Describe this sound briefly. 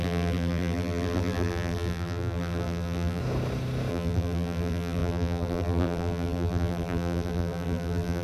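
Motorcycle engine running under way at a steady speed.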